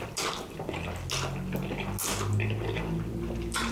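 Close-miked eating sounds: noodles slurped from a cup of broth, with wet mouth and chewing noises. Several sharp slurps come about a second apart.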